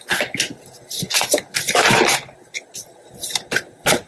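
A deck of tarot cards being shuffled by hand: a string of soft, irregular card slides and snaps, with a longer rustle about two seconds in.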